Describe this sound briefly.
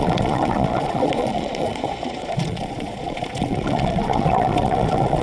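Muffled underwater water noise heard through an action camera's waterproof housing.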